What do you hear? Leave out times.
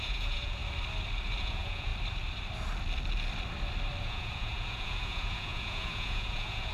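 Motorcycle riding at speed: heavy wind rumble on the microphone over the steady engine and road noise.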